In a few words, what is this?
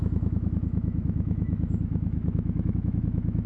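motorcycle engine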